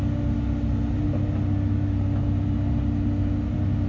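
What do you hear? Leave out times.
Volvo EC210 crawler excavator's diesel engine running steadily under working load.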